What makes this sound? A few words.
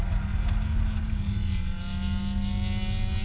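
car engine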